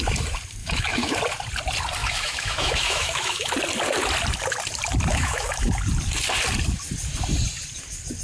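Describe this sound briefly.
Shallow pond water splashing and trickling as a hand gropes inside a bamboo polo fish trap and lifts a fish out.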